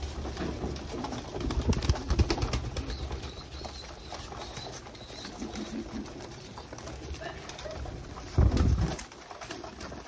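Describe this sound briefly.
A crowded flock of domestic pigeons cooing, with wings flapping and feathers rustling as they jostle.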